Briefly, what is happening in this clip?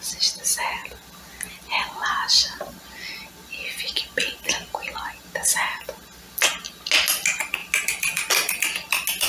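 Soft, close whispering in short broken phrases.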